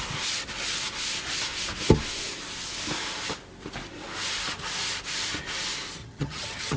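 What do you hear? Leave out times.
Hand wiping strokes rubbing a towel over a black granite composite sink, spreading a clean-and-seal polish over the surface, in bursts with short pauses.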